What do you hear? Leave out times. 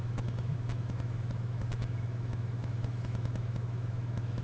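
Steady low background hum, with a few faint clicks.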